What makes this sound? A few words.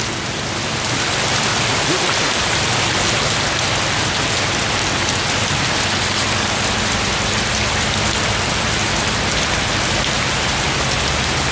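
water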